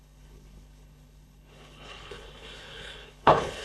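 Pale ale being poured from a glass bottle into a glass, the pour growing louder over the last two seconds. About three and a half seconds in comes a single sharp knock, the loudest sound here.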